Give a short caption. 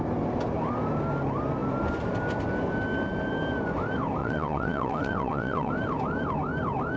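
Police patrol car siren.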